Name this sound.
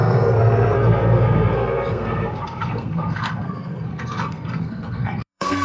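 tractor engine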